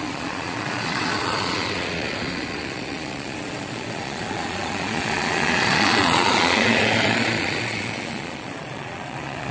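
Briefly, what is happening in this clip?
Large tour buses in a convoy driving past one after another.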